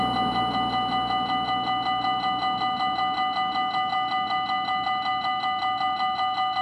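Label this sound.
level crossing bell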